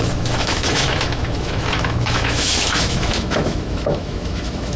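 Soft handling noises as documents are brought out and passed over: a short papery rustle a little past halfway and a few light knocks.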